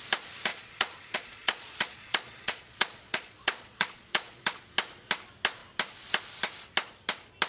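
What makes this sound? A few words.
jigsaw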